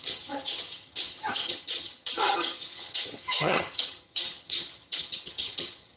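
Young blue-and-yellow macaws giving food-begging calls while being spoon-fed: a fast run of short, whining squawks, about two to three a second, that stops near the end.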